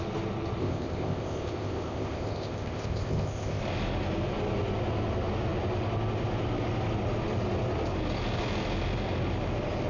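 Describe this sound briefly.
Scania K230UB bus under way, heard inside on the upper deck: a steady engine note under road and cabin noise.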